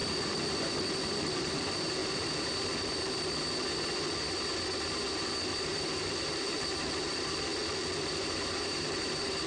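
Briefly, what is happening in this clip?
Space Shuttle solid rocket booster burning during first-stage ascent, heard from a camera mounted on the booster itself: a loud, steady rocket roar with a thin, steady high-pitched tone over it.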